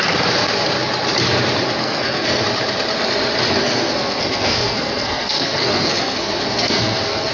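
Automatic can-packaging line running steadily: conveyor and rotary can-seaming machinery whirring, with a few sharp mechanical clicks at irregular intervals.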